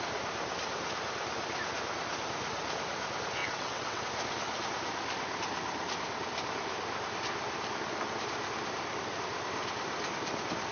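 Steady rush of water churning in a lock chamber, with two sharp knocks near the end.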